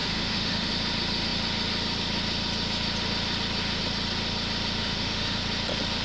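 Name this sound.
diesel engine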